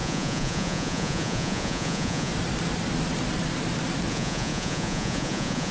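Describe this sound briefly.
Steady hiss and low hum of room tone picked up by a recording microphone.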